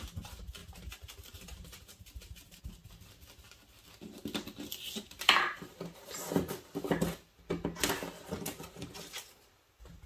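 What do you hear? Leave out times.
A sponge dabbing paint through a plastic stencil onto heavy watercolor paper, a quick run of soft pats.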